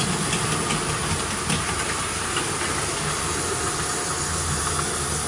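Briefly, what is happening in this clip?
Model train running on the layout: the locomotive's motor and the wheels clicking over the rail joints, with a steady hiss.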